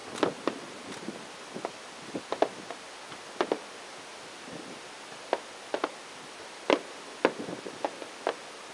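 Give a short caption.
Aerial fireworks shells bursting.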